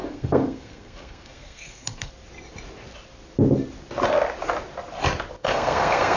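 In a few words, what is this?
hand mixer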